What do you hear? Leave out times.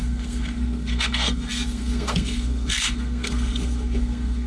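Scattered small clicks and scrapes of a screwdriver turning an electrical receptacle's mounting screws by hand, over a steady low hum.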